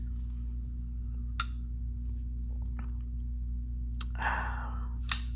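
A few sharp metallic clicks from handling a Shirogorov Quantum Gen 2 folding knife, spread out over a few seconds with the loudest near the end, over a steady low hum.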